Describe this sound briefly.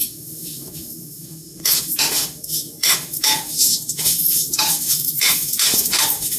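Whole spices (cinnamon, cardamom, bay leaf) sizzling in a little hot oil in an aluminium pressure cooker as they are tempered, with sharp clicks and taps against the pot.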